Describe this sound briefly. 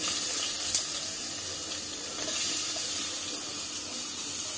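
Freshly pressed garlic sizzling in hot oil in a pan.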